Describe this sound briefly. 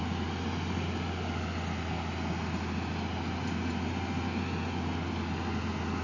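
Komatsu PC210LC hydraulic excavator's diesel engine running steadily, its pitch wavering a little as it works.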